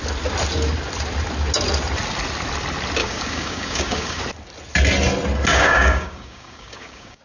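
A steady rushing noise with one sharp click, then a loud metal clatter about five and a half seconds in, as a round metal lid is set down over the clay tandoor's opening.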